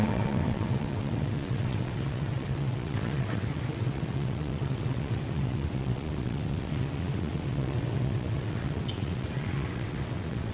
St. Sebastian, Ackerstraße, Berlin, Deutschland - St. Sebastian church, Ackerstraße, Berlin - Waiting for the mass
St. Sebastian church, Ackerstraße, Berlin - Waiting for the mass.
[I used an MD recorder with binaural microphones Soundman OKM II AVPOP A3]
Deutschland, European Union, 10 January 2006, ~17:00